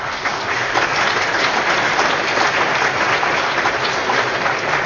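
Audience applauding: many hands clapping. It builds over the first second, then holds steady.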